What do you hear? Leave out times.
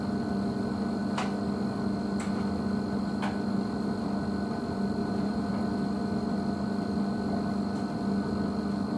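Blomberg WNF9448 front-loading washing machine's motor running at a steady, unchanging speed while the drum turns a heavy dog-bedding load during a repeated attempt to balance it before the final spin. A few faint knocks come from the load now and then.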